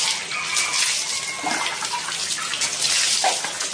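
Water poured from a plastic dipper splashing over a person's shoulders and body and running off, swelling and fading in several pours.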